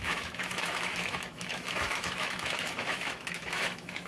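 Plastic zip-top bag crinkling and rustling as hands dig sausage out of it, with two soft knocks, the second about one and a half seconds in.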